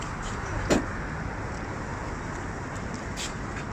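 Steady outdoor background noise, strongest in the low end and fluctuating. One short, sharp knock comes about a second in, and a fainter click follows near the end.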